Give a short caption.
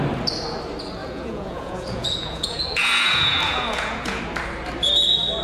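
Gymnasium sound of a high school basketball game: voices of players and spectators echoing in the hall, and a basketball bouncing on the hardwood floor.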